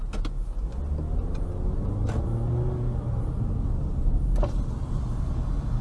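Car driving, heard from inside the cabin through a dashcam microphone: steady engine and road rumble, with a few sharp clicks, the loudest about four and a half seconds in.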